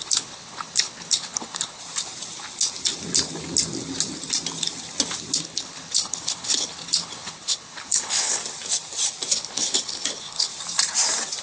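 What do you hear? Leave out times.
Eating rice by hand from a stainless steel plate: a steady run of small, irregular wet clicks from chewing and from fingers gathering curry-mixed rice on the plate.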